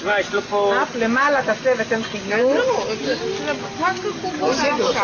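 Flying foxes (giant fruit bats) squawking and hissing, a run of short harsh calls with quickly wavering pitch, one after another throughout.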